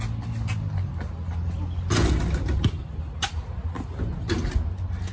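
A basketball bouncing a few times on a concrete driveway, a short knock about every half second, over a steady low hum. A short rush of noise about two seconds in.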